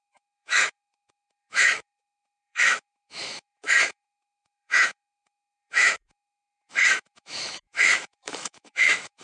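A man exhaling hard in short, sharp breaths about once a second, in rhythm with a fast bodyweight HIIT exercise: breathing from exertion. There is a longer, louder breath near the end.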